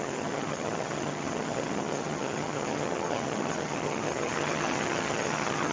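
Steady rushing water, a continuous even roar of a waterfall or fast stream.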